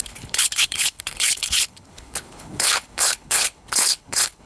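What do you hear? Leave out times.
Ryobi pressure washer running with the steady hiss of the spray.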